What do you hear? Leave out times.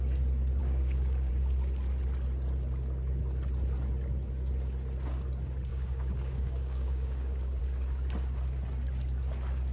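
Boat engine running steadily with a constant low drone, over the light splash of small bay waves lapping.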